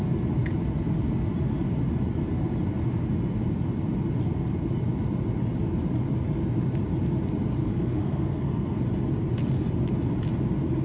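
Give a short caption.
Loud, steady roar of a Boeing 737's jet engines at climb power and air rushing past the fuselage, heard inside the passenger cabin, with a faint steady whine above it.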